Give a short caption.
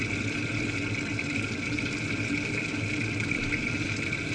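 Washing machine running through its wash cycle, heard from a camera submerged in the wash water among the clothes: a steady hum with a high whine over it.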